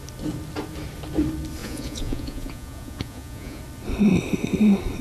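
A woman humming: a few short broken hums about four seconds in, then one steady note held near the end.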